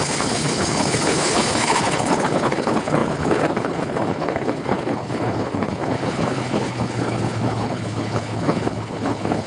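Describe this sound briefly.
Ford Sierra RS Cosworth's turbocharged four-cylinder race engine running hard, heard from inside the stripped-out cabin over road and wind noise. The engine note rises and falls with the throttle.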